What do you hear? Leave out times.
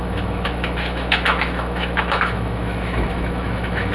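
Paper packet of brown gravy mix being handled, opened and emptied into a pan.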